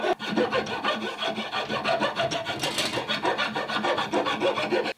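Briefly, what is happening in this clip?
A rasp rubbing in quick, repeated strokes along a wooden axe handle, shaving it thinner.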